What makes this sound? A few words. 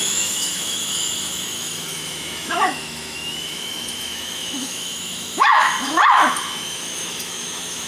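toy helicopter, dog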